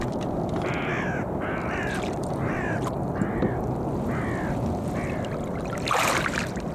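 A crow cawing, about seven short caws in a row, over a low steady wash of water and wind. Near the end come a short splash and a sharp knock as the netted fish is brought out of the water.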